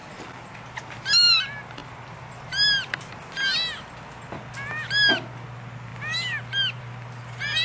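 Newborn kittens, four or five days old, mewing in short high-pitched cries, about one a second, each rising then falling in pitch. A faint steady hum lies underneath.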